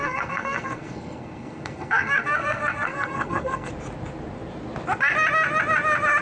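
Tabby cat vocalizing in three short bouts of rapid, stuttering, pulsed cries that sound like laughter, each bout starting with a rising note.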